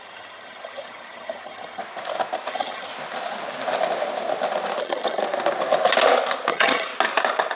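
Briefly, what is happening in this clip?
Skateboard wheels rolling on smooth concrete, growing louder as the skater picks up speed.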